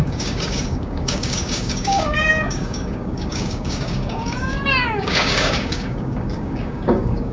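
Munchkin cat meowing twice, a short call about two seconds in and a longer one that rises and falls near the middle, begging while waiting to be fed.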